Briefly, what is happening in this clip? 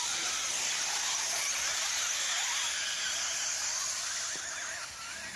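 A pack of radio-controlled truggies racing together, their motors revving up and down at many overlapping pitches in a dense, high-pitched whine.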